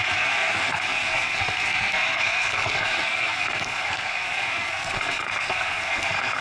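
Mountain bike rolling fast over a rutted grass-and-dirt trail behind a pulling dog: a steady rush of tyre and riding noise, with scattered small rattles and knocks from the bike on the bumps.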